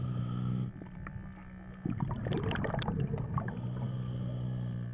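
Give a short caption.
Underwater sound picked up through a camera housing: a steady low droning hum, most likely a boat motor carried through the water, that cuts out briefly several times, broken by repeated short bursts of bubbling and scraping.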